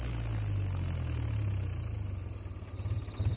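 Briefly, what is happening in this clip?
Tractor engine starting and being revved with a turbo-sound whistle fitted on its exhaust stack. The whistle gives a high, steady, turbocharger-like whine that climbs and falls with each rev.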